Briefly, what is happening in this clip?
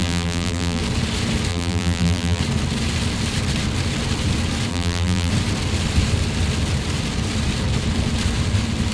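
Heavy rain on a moving car and tyre noise on the wet road, heard from inside the cabin.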